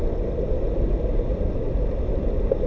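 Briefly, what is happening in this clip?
Steady underwater roar of a waterfall's turbulent plunge pool, heard through a GoPro Hero4 Black's waterproof housing: a deep, muffled, unchanging rumble.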